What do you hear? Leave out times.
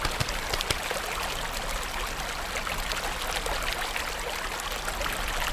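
A steady, even rushing noise with faint tiny ticks in it, like a trickling stream, running as a continuous background sound bed.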